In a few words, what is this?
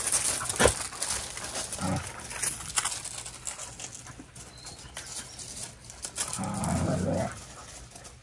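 dog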